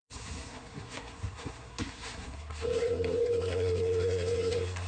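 Light clicks and taps of tableware, then about halfway through a kitchen appliance switches on with a steady electric hum that keeps going, and a steady tone sounds over it for about two seconds.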